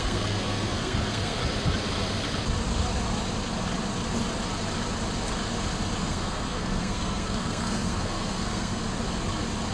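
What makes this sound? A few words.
diesel railcar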